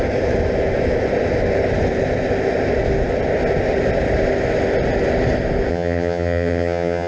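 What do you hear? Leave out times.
Claas Lexion 670 TT combine harvester cutting and threshing barley: a steady, loud drone of engine and threshing machinery with a few held tones running through it.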